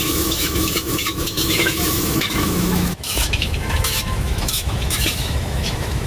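Metal spatula stirring and scraping sabudana khichdi around a hot black kadai, with sizzling from the pan and repeated short clinks of metal on metal. The sound breaks off for a moment about three seconds in.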